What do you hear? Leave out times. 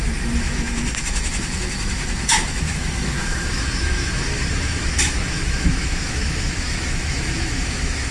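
Steady low rumble of the safari tram running, heard from on board.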